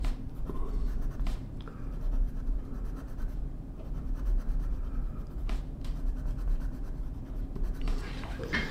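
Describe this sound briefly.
Colored pencil scratching over sketchbook paper in shading strokes, with a few light taps of the pencil.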